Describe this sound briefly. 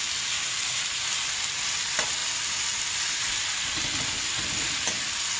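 Chopped karmi saag (water spinach) being stir-fried in a metal kadai with a metal spatula: a steady frying sizzle as the freshly added greens hit the hot oil and onions, with a few light taps of the spatula against the pan.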